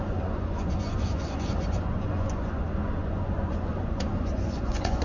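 Steady low rumble of a rail vehicle in motion, with light rattling clicks about a second in and one sharp click near the end.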